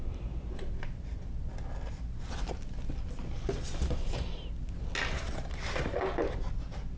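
Paper coupons and glossy leaflets rustling and crinkling as they are handled and set down, coming in irregular spurts, busiest about four and a half to five and a half seconds in, with a sharp crackle near the end.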